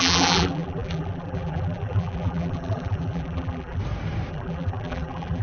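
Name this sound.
hiss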